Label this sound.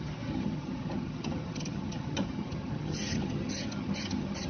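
ratchet wrench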